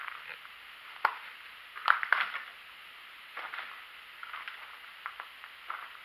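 Footsteps crunching on dry twigs and a loose wood-chip floor: irregular short crunches, the loudest cluster about two and a half seconds in.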